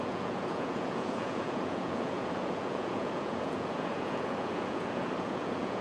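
Steady, even rumble of a Keihan 7200-series electric commuter train standing at an underground platform, with one short sharp clack about five and a half seconds in.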